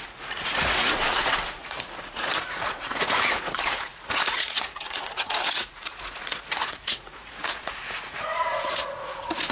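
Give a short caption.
Fury Gravity folding camp stools being pulled out of nylon drawstring sacks and opened: the fabric rustles and the metal frames click and knock sharply as the legs spread.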